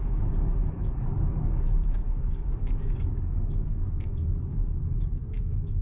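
Steady low road and tyre noise inside a Tesla electric car's cabin, rolling on a wet road as the car slows, with scattered light ticks.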